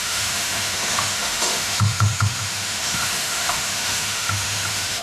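Sliced salak (snake fruit) and red onion sizzling steadily in oil and vinegar in a pot, stirred with a wooden spoon that scrapes and knocks now and then. The sizzle drops a little shortly before the end.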